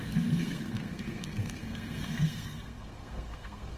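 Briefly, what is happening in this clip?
Underwater sound through a GoPro's waterproof housing.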